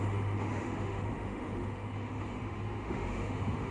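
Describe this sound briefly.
Diesel engines of a small crawler bulldozer and a dump truck running steadily.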